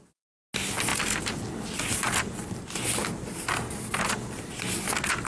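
Paper rustling: a string of short, irregular rustles as a book's pages and loose sheets are handled. The sound drops out completely for about half a second near the start.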